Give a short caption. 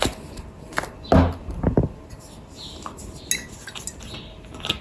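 A plastic tube of Altapharma Vitamin B12 effervescent tablets being handled: a string of separate clicks, knocks and scrapes.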